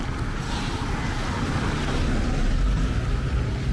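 Rain falling on a city street as an even hiss, over a low rumble that grows louder about three seconds in.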